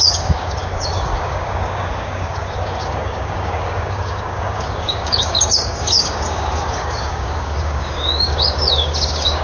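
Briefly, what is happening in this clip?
Great pampa-finch (verdón) singing.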